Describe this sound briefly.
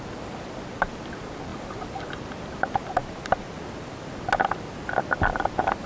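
Underwater recording of irregular sharp clicks and short crackly knocks.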